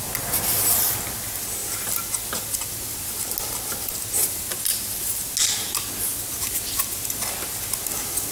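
Small screwdriver undoing the faceplate screws on a GPS tracker module: faint scattered ticks and clicks of the tip on the screws, the loudest about five and a half seconds in.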